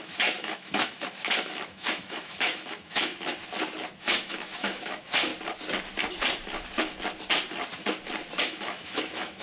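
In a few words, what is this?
crinkling clicks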